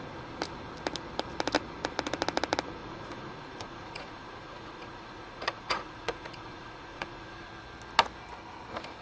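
Sharp clicks from a Compaq Presario CQ60 laptop speaker as its wires are prodded, the sign of a short in the speaker wiring. They come irregularly, with a quick run of clicks about one and a half seconds in and a louder single click near the end.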